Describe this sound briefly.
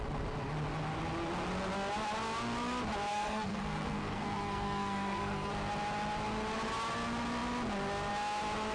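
Ferrari F430 GT2 race car's V8 engine heard from inside the cockpit under full acceleration.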